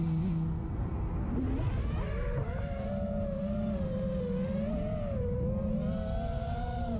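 FPV quadcopter's brushless motors and propellers whining, rising about one and a half seconds in as it lifts off, then wavering up and down in pitch with the throttle. Heavy rumble from prop wash and wind on the onboard camera's microphone sits under the whine.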